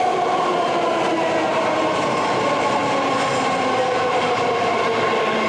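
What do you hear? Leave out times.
A BART Bombardier Fleet of the Future electric train pulling into the platform.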